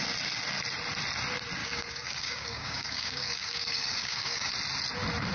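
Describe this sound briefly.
Garden hose spraying water onto the glowing embers of a burnt-out stump, the hot coals hissing and crackling as they give off steam.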